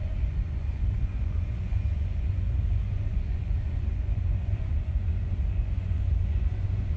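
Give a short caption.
Passenger train running at speed, heard from inside the coach: a steady low rumble of wheels on the track, with a faint high whine over it.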